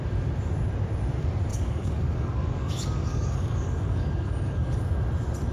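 A few short, high bird chirps, one falling in pitch, over a steady low rumble of background noise.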